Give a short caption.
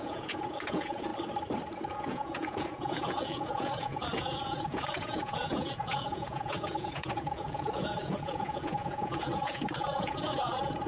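Bricklaying with steel trowels: irregular sharp taps of trowels on fired-clay bricks and scraping of mortar, over a steady high hum.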